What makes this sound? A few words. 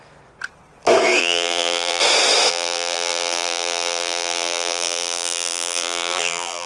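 miter saw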